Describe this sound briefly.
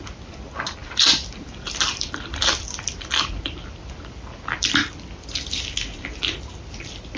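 Soft, close-up chewing of braised chicken adobo: wet mouth clicks and smacks scattered throughout, as in a mukbang.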